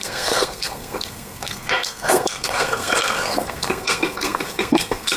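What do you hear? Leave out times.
Wooden chopsticks clicking and tapping irregularly against a ceramic bowl while picking through braised fish in sauce, with chewing sounds of eating in between.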